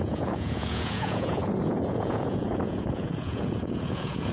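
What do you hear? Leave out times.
Wind buffeting the microphone: a loud, steady, gusty rumble.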